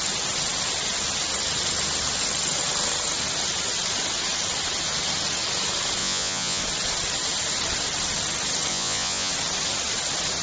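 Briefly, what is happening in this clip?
JYL P4520 industrial automatic cap brim sewing machine running steadily, a low even hum under a strong, constant hiss.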